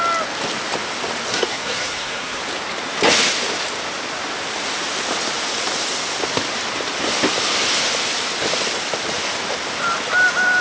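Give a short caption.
Chickens calling a few times over a steady outdoor hiss.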